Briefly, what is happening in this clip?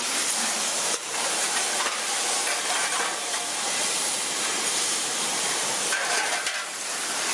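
Dolphin DS-series slide conveyor dishwasher running: a steady hiss of spraying water, with dishes clattering and knocking now and then.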